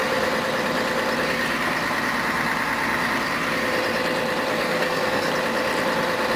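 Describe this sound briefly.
Scania CN113CLL city bus's diesel engine and drivetrain running steadily under way, heard from inside the passenger cabin, with a steady whining tone over the engine.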